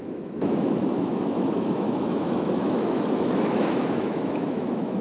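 Sea surf washing and foaming over a rocky shoreline, with wind on the microphone. The sound gets suddenly louder about half a second in.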